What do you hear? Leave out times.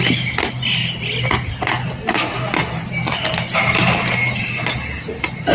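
Dry edible clay (butter grey) crunching between the teeth as it is chewed close to the microphone.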